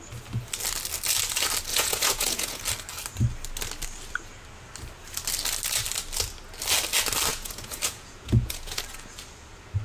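Foil wrappers of 2024 Bowman baseball card packs being torn open and crinkled by hand, in two bouts of crackling, with a couple of soft low thumps between them.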